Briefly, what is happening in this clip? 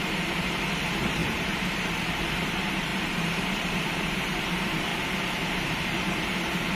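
Tunnel car wash machinery running steadily as a car is conveyed out of the exit: a loud, even rushing noise over a low hum.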